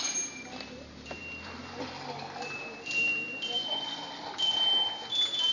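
A small toy instrument played note by note: high, bell-like tones at a few different pitches, each ringing briefly.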